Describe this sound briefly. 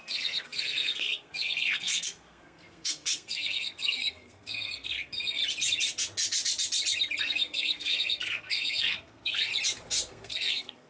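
Caged budgerigars chirping and squawking, a busy, continuous chatter of many rapid short calls from several birds, rising to louder bursts at times.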